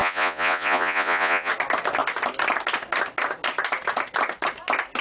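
Audience applauding: many hands clapping fast and irregularly, thinning out near the end.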